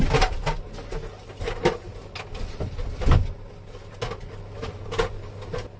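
Irregular knocks, clicks and rustles of objects being handled, with a heavier thump a little over three seconds in.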